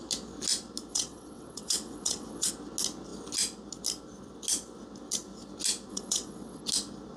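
Vosteed Mini Nightshade crossbar-lock folding knife being flicked open and shut over and over, a quick run of sharp clicks about two a second as the bearing-mounted blade swings out and the lock snaps home.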